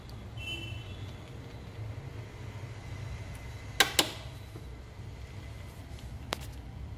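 A steady low rumble, with a sharp double click about four seconds in and a fainter click about six and a half seconds in.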